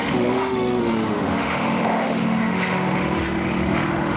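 Single-engine aerobatic propeller plane flying display manoeuvres overhead, its engine and propeller running loud and steady, the pitch wavering about a second in as the plane turns.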